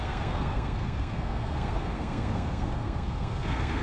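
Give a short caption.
A vehicle driving on a paved road.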